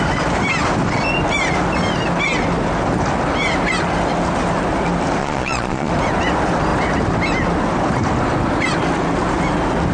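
Waterbirds calling again and again in short, arched calls over a steady low background of wind and water.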